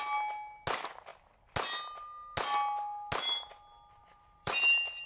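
Seven 9mm pistol shots from a Glock 45 MOS, roughly one a second with a slightly longer pause before the sixth, most followed by the ring of a steel target being hit.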